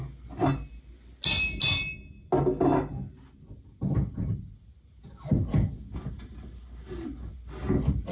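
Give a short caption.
Claw hammer knocking and prying at a long nail in a wooden shelf.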